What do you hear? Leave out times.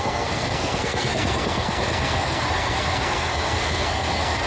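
Electric-hauled passenger train passing at speed: a steady noise of the coaches' wheels running on the rails.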